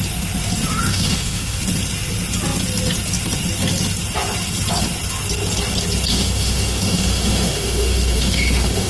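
Thin stream of water running steadily from a kitchen tap into a stainless steel sink, with a few faint clicks.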